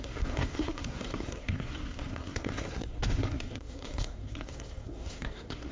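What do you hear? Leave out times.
Chunks of reformed gym chalk crunching and crumbling as bare hands squeeze and rub them, a dense dry crackle with frequent sharp snaps as pieces break apart.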